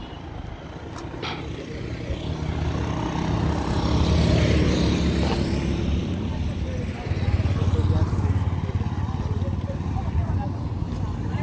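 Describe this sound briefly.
Road traffic on a paved street.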